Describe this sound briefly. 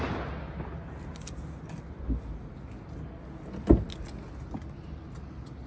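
Skoda car door being handled and opened.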